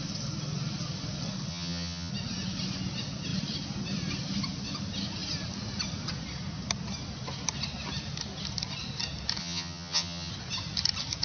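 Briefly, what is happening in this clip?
Birds chirping in short, high calls over a steady low hum.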